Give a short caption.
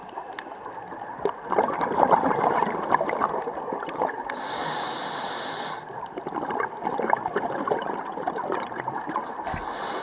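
Scuba breathing through a regulator, heard through an underwater camera housing.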